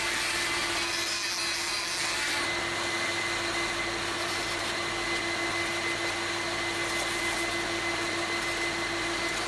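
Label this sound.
vacuum cleaner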